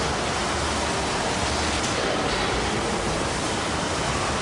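Steady, loud rushing noise with no distinct events in it, holding at an even level throughout.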